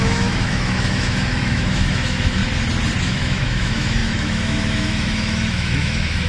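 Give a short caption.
1/5-scale petrol RC touring car, its small two-stroke engine breathing through a 10 mm restrictor, running laps.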